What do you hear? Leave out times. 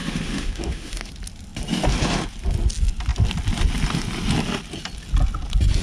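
An axe striking and chopping into a charred heap of burnt matchsticks: irregular crunching blows and short scraping rustles, with a low outdoor rumble underneath.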